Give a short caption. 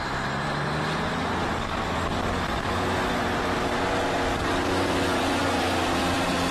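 The diesel engine of a 1983 International S Line SF2670 truck working hard under heavy load as it drags a pulling sled.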